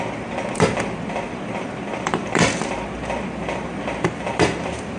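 Brittle brown-sugar dalgona candy cracking and snapping as a needle pries around the stamped flower shape: three sharp cracks, about a second apart and a couple of seconds apart, with a few fainter ticks between them.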